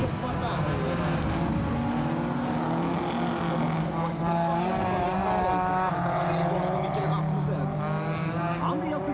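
Several folkrace cars racing, their engines running together with a steady low drone while higher engine tones rise and fall as the cars accelerate and lift off.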